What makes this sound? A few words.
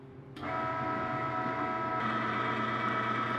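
meat grinder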